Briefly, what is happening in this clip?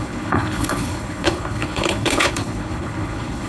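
Steel crankcase bolts clinking against each other as they are handled and picked out of a plastic bag: a handful of short, sharp metallic clicks at irregular intervals.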